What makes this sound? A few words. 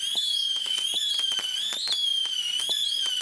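fireworks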